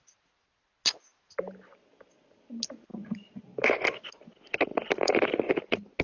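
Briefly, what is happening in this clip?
Handling noise on a phone's microphone.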